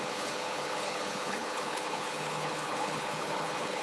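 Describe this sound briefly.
Steady machine hum with a few steady tones over an even noise, with a few faint clicks.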